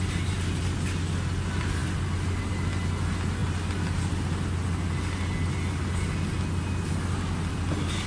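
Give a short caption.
Large-area rotating-head CNC sewing machine running as it stitches upholstery fabric stretched on its frame: a steady mechanical hum with a low drone.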